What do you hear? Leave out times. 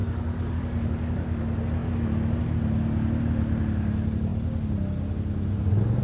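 ATV engine running steadily as the quad wades through a river.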